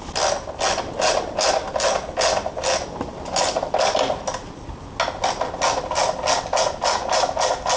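Hand ratchet wrench clicking as it is swung back and forth to run down a bolt on the engine's intake, about three clicks a second, with a short pause about halfway through.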